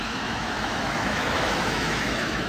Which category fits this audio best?
Sound effects > Vehicles